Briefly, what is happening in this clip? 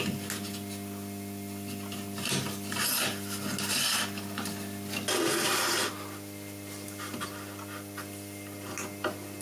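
Wooden end-stop block sliding along an aluminium fence rail in a series of short scrapes.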